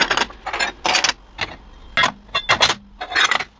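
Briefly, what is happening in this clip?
Stainless steel strips handled and set down on a steel welding table: an irregular string of sharp metallic clinks and taps.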